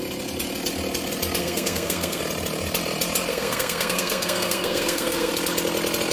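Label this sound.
chainsaw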